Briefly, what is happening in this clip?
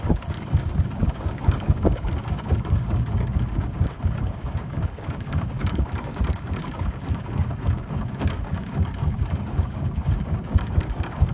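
Wooden motorboat under way: a steady low engine rumble mixed with wind buffeting the microphone as the boat moves, with no pause or change.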